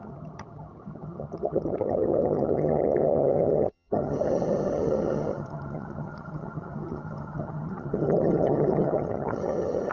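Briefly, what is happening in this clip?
Scuba diver's regulator breathing heard underwater.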